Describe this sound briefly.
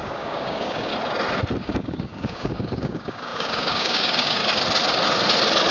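LNER A4 steam locomotive 4464 Bittern, a three-cylinder Pacific, running light engine and getting louder as it approaches and passes, with the rail noise of its wheels.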